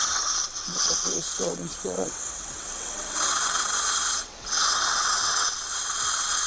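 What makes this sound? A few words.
dental drill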